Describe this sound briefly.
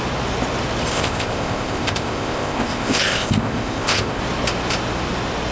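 Pencil sketching on paper: short, scratchy strokes come irregularly over a steady background hiss.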